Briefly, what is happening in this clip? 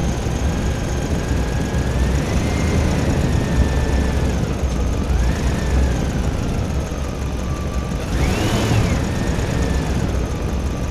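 Engine running.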